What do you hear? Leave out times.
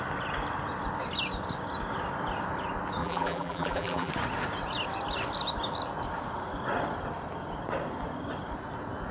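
Small birds chirping in short bursts a few times over a steady low background hum.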